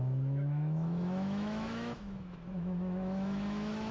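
Mitsubishi Lancer Evolution 8's turbocharged 2.2-litre stroker 4G63 four-cylinder under hard acceleration, heard from inside the cabin. The engine note climbs for about two seconds, drops sharply at an upshift, then climbs again through the next gear.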